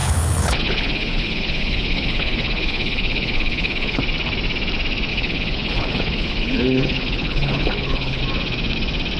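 Steady high-pitched buzzing chorus of insects, with a few faint knocks.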